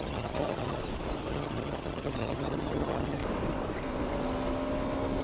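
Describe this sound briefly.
Motorcycle riding at highway speed: heavy wind rush on the microphone over the engine's steady drone.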